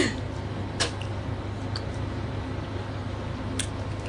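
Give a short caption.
Pomelo being hand-peeled and eaten.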